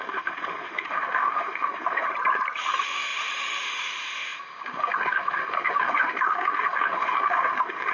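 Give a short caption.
Scuba diver breathing underwater through a regulator.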